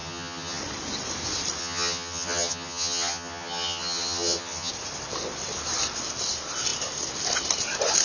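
Blue cane corsos play-wrestling on grass, with a few short dog noises over a steady high hiss.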